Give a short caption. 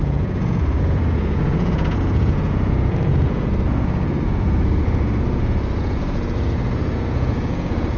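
Automatic car wash heard from inside the car's cabin: a steady rumble and wash of water jets and machinery against the body.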